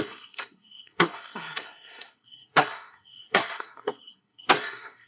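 A machete chopping a length of wet wood: about six hard chops roughly a second apart, several followed by lighter knocks.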